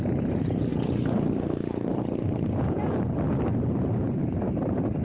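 Wind rushing and buffeting over the microphone of a moving motorcycle, mixed with the motorcycle's engine and tyre noise on the concrete road.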